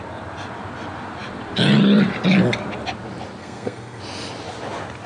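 Small dogs play-fighting: two loud barks close together about two seconds in, a longer one then a shorter one.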